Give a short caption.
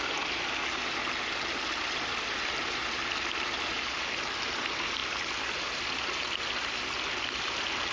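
Water running and splashing steadily through an aquaponics system's grow bed and tank.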